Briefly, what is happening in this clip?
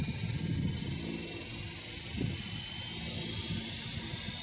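Small radio-controlled model airplane's motor and propeller whining at a high pitch, the pitch rising and shifting as it throttles up, rolls off the mat and climbs away.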